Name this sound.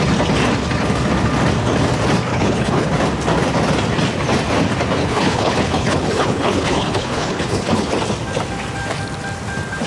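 train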